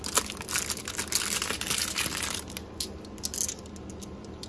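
Thin clear plastic bag crinkling as it is pulled open and peeled off a handful of small tumbled stones. The crinkling is busy for the first two and a half seconds, then thins to a few scattered rustles.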